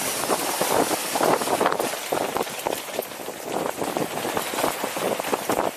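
Mountain bike descending a dry dirt trail at speed: steady tyre noise over dirt and gravel with irregular clatter from bumps, and wind rushing over the microphone.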